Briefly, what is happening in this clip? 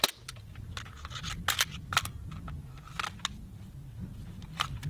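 Airsoft guns firing.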